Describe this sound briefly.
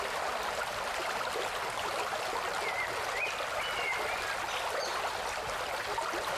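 Steady rushing noise of running water. Faint high bird chirps come through it in three brief clusters.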